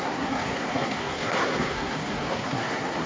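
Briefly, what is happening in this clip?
Shallow rocky stream flowing steadily, with a couple of short splashes from someone wading in the water.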